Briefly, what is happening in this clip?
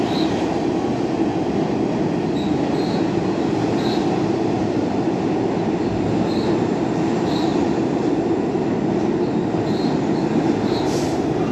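R46 subway train rumbling along the platform as it slows to a stop.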